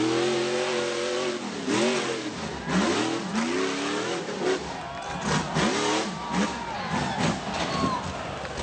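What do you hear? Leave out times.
Rock bouncer buggy engines revving hard in repeated bursts as they climb a rocky ledge, the pitch rising and falling again and again, with many sharp knocks along the way.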